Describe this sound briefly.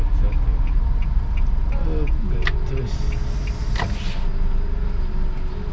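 Steady low rumble of a car engine and tyres heard inside the cabin while the car creeps into a parking space.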